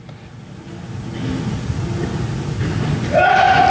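A person sneezing once, loudly, near the end, with a pitched, voiced 'choo'.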